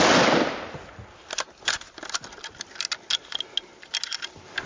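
A single shot from a scoped bolt-action rifle, loud and sudden, its report dying away over about a second. It is followed by a run of sharp metallic clicks and rattles as the rifle is handled after the shot.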